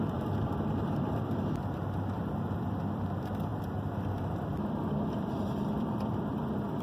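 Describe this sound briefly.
Road and engine noise heard inside a moving car's cabin: a steady rush with a low engine hum.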